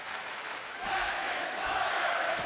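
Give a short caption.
Arena crowd at a wrestling show cheering and chanting in repeated swells.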